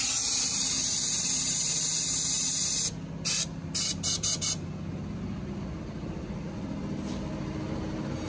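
Compressed air hissing through a venturi coolant vacuum-fill tool on the reservoir, as it is run to pull a vacuum on the cooling system: one loud hiss of about three and a half seconds, then five short bursts.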